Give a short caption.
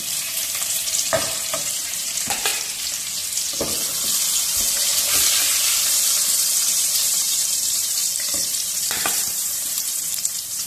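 Chicken pieces frying in hot oil in a pan, a steady sizzle; the chicken is nearly done.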